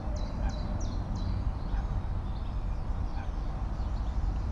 07:00 Berlin Buch, Lietzengraben - wetland ambience